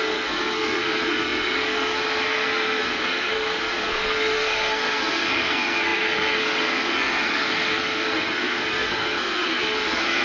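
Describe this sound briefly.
Hair dryer blowing continuously, mixed with a vacuum cleaner running in the background: a steady rush of air with a constant motor tone, unchanging throughout.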